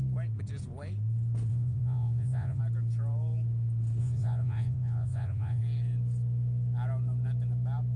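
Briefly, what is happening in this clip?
A loud, steady low hum that jumps abruptly to a new pitch a few times.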